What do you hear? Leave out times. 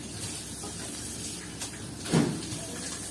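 Kitchen tap running into a sink while dishes are rinsed.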